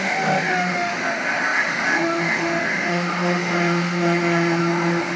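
Handheld electric power tool running steadily as it works a cedar birdhouse roof, with a continuous motor whine that dips slightly in pitch about two seconds in as it bears into the wood.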